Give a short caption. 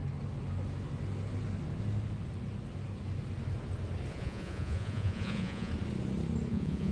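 Steady low rumble of street traffic and motor engines on a busy road.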